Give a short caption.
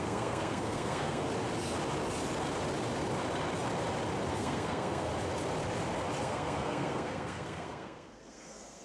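Nagoya Municipal Subway Higashiyama Line trains in an underground station.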